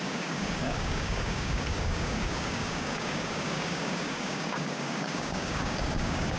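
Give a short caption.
Wind buffeting the microphone over the rumble of an electric longboard's all-terrain wheels rolling down a gravel track.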